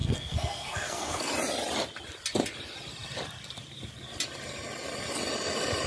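A cobra hissing in long breaths of about two seconds each, with a pause in between. A few sharp knocks near the start and one about two and a half seconds in come from handling the snake hook and phone.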